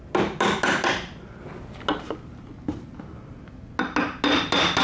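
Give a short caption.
Irregular metal clinks, clanks and short rattling scrapes of steel tools and gears against a T10 four-speed transmission case as the mainshaft gear train is pried loose and pulled out.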